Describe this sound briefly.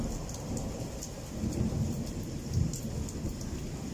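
Rain hissing steadily.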